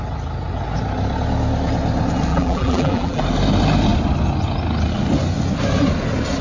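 Mahindra Thar 4x4 engine running steadily at low revs while crawling up a rutted dirt trail, with a few light knocks.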